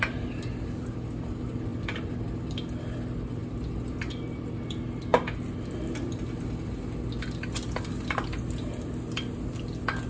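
Breaded cube steak frying in a pot of hot oil: scattered light crackles and pops, with one sharper pop about halfway through, over a steady low hum.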